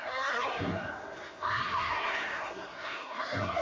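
An audience of children calling out and talking over one another, several high voices at once.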